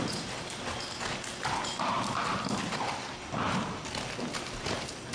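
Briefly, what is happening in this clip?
Horse's hooves striking dirt arena footing as it is ridden at a walk, with uneven hoofbeats and a few louder thuds.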